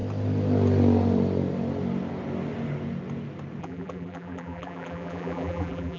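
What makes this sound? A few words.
motorcycle engine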